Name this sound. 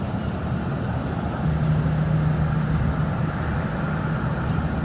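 engine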